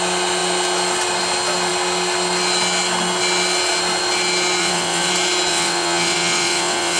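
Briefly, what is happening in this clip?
Taft-Peirce surface grinder running with a steady motor and spindle hum while its wheel grinds the steel jaws of a Bridgeport vise.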